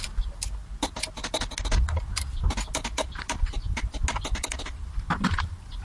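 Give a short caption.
Socket ratchet clicking in short runs of sharp ticks as it works the bolt of a motorcycle's front brake caliper.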